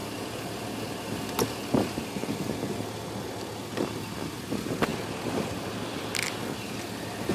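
1999 GMC Sierra pickup's engine idling steadily, with several sharp clicks and knocks of plastic parts being handled at the under-hood fuse box and a short scrape near the end, as a fuse is worked out.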